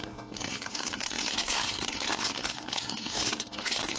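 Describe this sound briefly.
Plastic shrink wrap crinkling and tearing as a sealed trading-card box is stripped and its clear plastic pack wrapper ripped open: a run of irregular crackles and sharp clicks.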